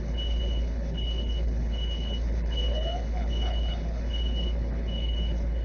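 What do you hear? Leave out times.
Steady low rumble and hum of a Bombardier M7 electric multiple-unit passenger car running along the track, heard from inside the car.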